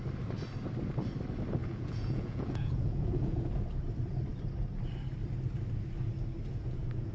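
Maruti Suzuki Wagon R driving, its engine and tyre noise heard from inside the cabin as a loud, steady low rumble.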